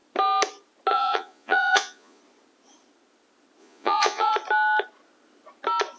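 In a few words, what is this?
telephone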